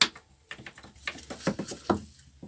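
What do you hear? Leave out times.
Screws being driven back into the pump base of a Jabsco manual marine toilet with a screwdriver.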